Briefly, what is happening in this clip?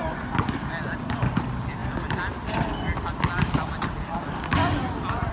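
Basketball thudding on an outdoor asphalt court: four sharp thuds.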